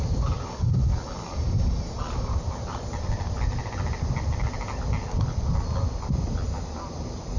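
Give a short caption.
Outdoor ambience.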